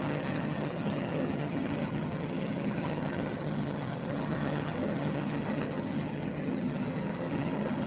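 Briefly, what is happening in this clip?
Empty TTX intermodal flatcars of a fast freight train rolling past close by, their steel wheels giving a continuous, steady clatter and rumble on the rails.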